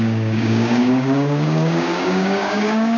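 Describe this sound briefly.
2008 Yamaha R1 inline-four engine with a Graves full race exhaust, run on a dyno.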